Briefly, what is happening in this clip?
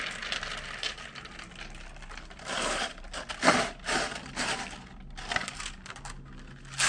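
Glass marbles clicking and rattling as they are tipped out of clear plastic clamshell boxes onto a plastic tray, with the boxes crinkling.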